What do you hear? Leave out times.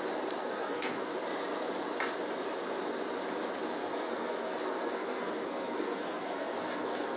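Chicken and shrimp in a thick cream sauce bubbling and sizzling steadily in an electric skillet, with two sharp clicks.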